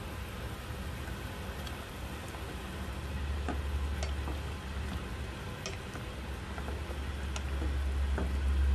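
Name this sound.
cooking pot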